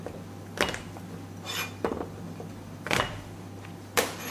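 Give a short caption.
Chinese cleaver chopping garlic and ginger on a plastic cutting board: scattered single knocks of the blade.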